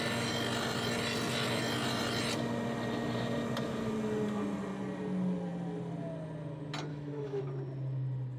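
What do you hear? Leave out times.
Electric mower-blade sharpener's motor starting and running up to speed.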